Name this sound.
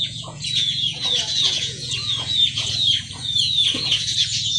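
birds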